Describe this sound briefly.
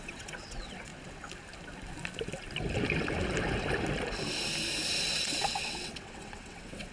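Scuba diver breathing through a regulator underwater: a few slow breath cycles, each a rumbling burst of exhaled bubbles alternating with the regulator's high hiss.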